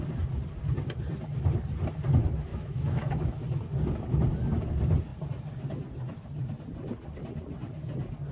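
Low, uneven rumble of wind buffeting the phone's microphone on an open pedal boat, easing a little about four and a half seconds in.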